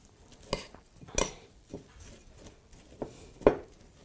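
A metal spoon clinking against bowls while syrup-soaked fruit is scooped out: four short clinks, the second and last loudest.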